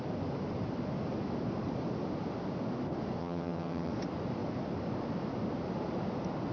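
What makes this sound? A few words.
rushing noise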